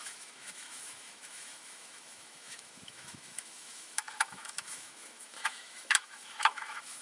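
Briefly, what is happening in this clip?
Hands with a cloth shop towel refitting the oil drain plug under the pickup: rustling and handling noise.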